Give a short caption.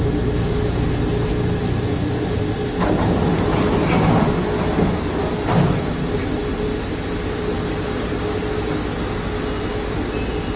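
Interior of a Bombardier Taipei Metro Wenhu Line car standing at a platform: a steady electrical and ventilation hum with a low rumble.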